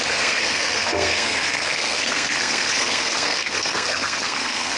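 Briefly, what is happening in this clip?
Steady hiss of a pot of mung dal with rohu fish head and potatoes cooking on the stove, with a couple of brief knocks of the spatula against the pot.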